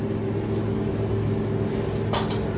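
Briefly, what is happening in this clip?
Steady hum of a kitchen chimney's exhaust fan over the stove.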